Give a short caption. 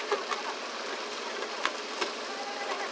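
Steady rush of the fishing boat's engine and the sea water along the hull, with frequent irregular knocks and slaps as tuna swung in on fishing poles land on the deck.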